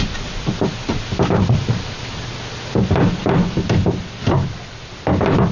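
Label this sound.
handling knocks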